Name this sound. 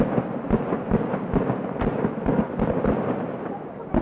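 fireworks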